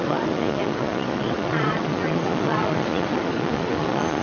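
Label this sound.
street traffic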